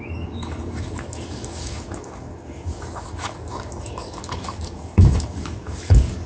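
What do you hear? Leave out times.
Objects being handled and set down on a wooden floor.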